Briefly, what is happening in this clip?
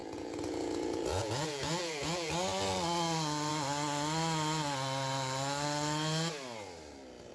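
Two-stroke Stihl-clone chainsaw revving to full throttle several times and dropping back to idle between.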